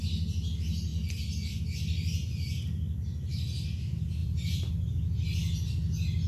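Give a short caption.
Birds chirping and twittering continuously in an irregular chatter, over a steady low hum.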